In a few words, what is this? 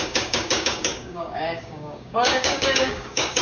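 spice grinder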